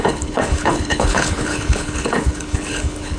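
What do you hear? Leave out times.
Hands pressing and patting breadcrumbs onto a raw chicken breast in a glass pie plate: soft crumb rustling with scattered light taps and clinks against the glass, over a faint steady hum.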